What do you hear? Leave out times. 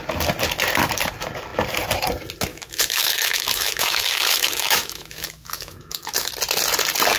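Foil wrapper of an O-Pee-Chee Platinum hockey card pack being torn open and crinkled.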